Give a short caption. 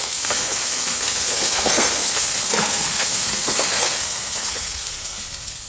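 Large tree coming down after being felled with a chainsaw.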